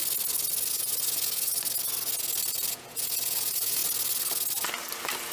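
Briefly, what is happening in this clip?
Hand-sanding of a desert ironwood burl knife handle, sandpaper rubbed quickly back and forth as a steady hiss.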